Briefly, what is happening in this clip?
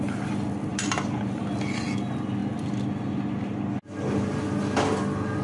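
Dal cooking in a pan, sizzling and bubbling, with a metal spoon stirring it and now and then clicking against the pan, over a steady hum.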